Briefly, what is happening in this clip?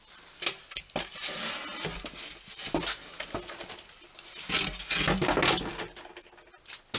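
Workshop handling noises: scattered clicks, taps and short scrapes as a steel tape measure is used on a wooden stool frame and put away.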